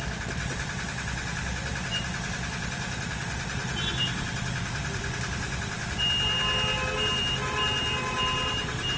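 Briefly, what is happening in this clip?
A steady low mechanical hum of a running motor, heard from inside a car at a fuel pump while fuel is being dispensed.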